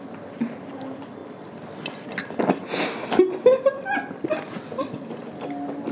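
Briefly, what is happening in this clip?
Two people chewing big mouthfuls of rumali roti, with scattered wet mouth clicks.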